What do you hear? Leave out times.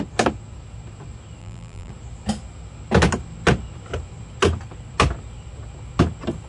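Hammer blows against the plastic body of a Power Wheels ride-on toy car, about twenty sharp knocks at an uneven pace.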